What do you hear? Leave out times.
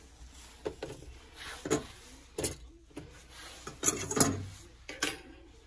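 A frying pan, a metal pan gripper and other kitchen things being handled and set down: scattered clatters and clinks.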